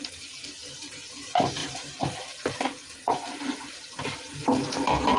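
Wooden spatula scraping thick spinach purée out of a bowl into a non-stick pan of cooking masala, with sharp knocks and scrapes starting about one and a half seconds in, over a faint sizzle.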